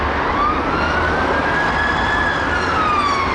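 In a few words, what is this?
siren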